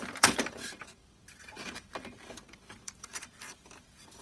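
Plastic front grille of a Toyota FJ Cruiser being pulled loose from the front end: a few sharp clicks and knocks in the first half second as it comes free, then lighter rattling and scraping as it is worked away.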